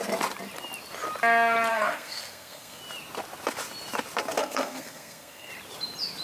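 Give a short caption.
Cattle mooing outdoors: a shorter call.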